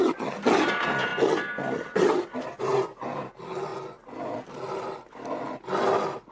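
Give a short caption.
Young Siberian tiger cub snarling and growling in a rapid run of short, harsh bursts.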